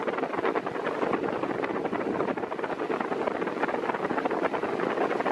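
Ventisol Turbo 6 50 cm six-blade fan running at its minimum speed: a steady rush of air, with the airflow buffeting the microphone.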